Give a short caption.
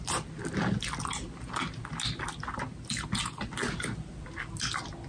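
Close-up mouth sounds of someone chewing a bite of grilled peri-peri chicken: many faint, irregular wet clicks and smacks.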